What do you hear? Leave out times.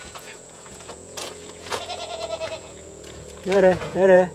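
A goat bleating with a quavering voice.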